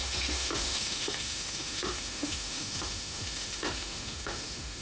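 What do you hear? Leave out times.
Ginger-garlic and green chilli paste sizzling in hot ghee in an aluminium pot, a steady frying hiss.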